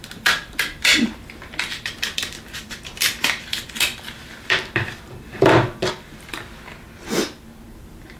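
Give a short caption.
Kitchen shears snipping and cracking through a king crab leg's hard shell: a run of sharp crunches and clicks.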